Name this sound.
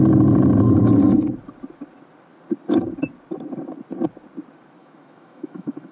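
drill press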